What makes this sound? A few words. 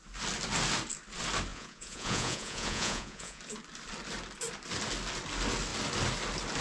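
plastic bag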